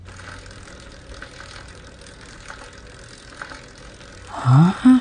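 A bicycle rolling along a street, with faint scattered ticks over a steady low hum. Near the end a voice makes two short rising sounds, like a questioning 'hm?'.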